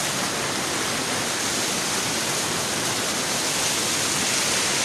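A small waterfall pouring over rocks into a churning pool: a steady, even rush of water.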